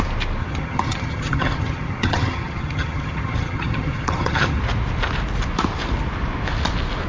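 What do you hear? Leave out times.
Tennis rally on a clay court: sharp racket strikes and ball bounces scattered through.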